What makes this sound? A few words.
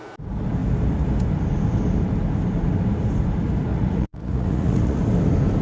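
car interior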